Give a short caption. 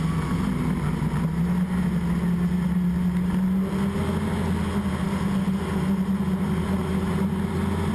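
Yamaha Apex snowmobile engine, a four-stroke four-cylinder, idling.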